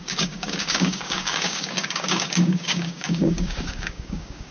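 Plastic soft-bait packaging crinkling and crackling in the hands, a quick run of small crackles and clicks that dies away near the end.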